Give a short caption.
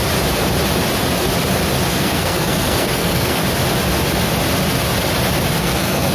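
Waterfall: a steady rush of falling water, with no breaks or separate sounds.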